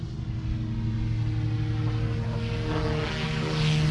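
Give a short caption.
FlyWing FW200 micro RC helicopter in flight: its direct-drive electric motor and spinning rotor give a steady hum.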